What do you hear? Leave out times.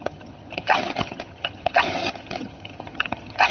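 Knife spine scraped hard down a ferrocerium rod (fire steel) over birch-bark tinder.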